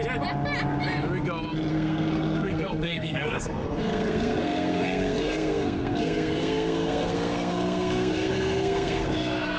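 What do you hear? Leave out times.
Car engine accelerating, heard from inside a moving car's cabin.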